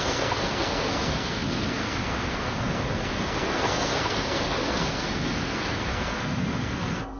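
Heavy rain falling as a dense, steady hiss with low surges now and then, cutting off suddenly near the end.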